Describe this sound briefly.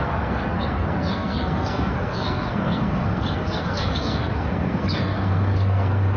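Steady distant rumble of an Airbus A330-300 jetliner with Rolls-Royce Trent 700 engines passing high overhead at cruising altitude, with small birds chirping now and then.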